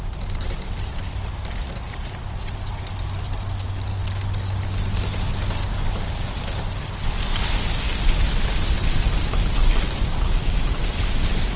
Sudeikių sen., Lithuania, dried oak
dried oak leaves in the wind